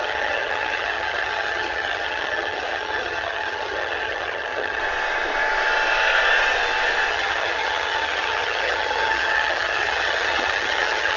Kaliningrad, Russia, underwater recording of approaching boat
little motoric boat approaching. hydrophone recording
Kaliningrad, Kaliningradskaya oblast, Russia, 8 June